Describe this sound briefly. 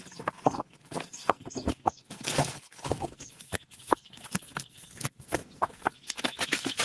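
Irregular knocks, clicks and rustling throughout.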